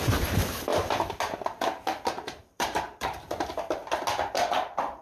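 A hard sunglass case tumbling down the rocky cave floor after falling from a partly open backpack: a quick, irregular string of knocks, taps and clatters, with a couple of dull thumps in the first second.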